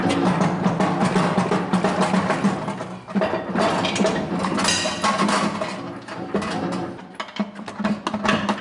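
Rapid metallic clicking of a ratchet working a fastener loose on the transmission from under the car, in spells with short pauses.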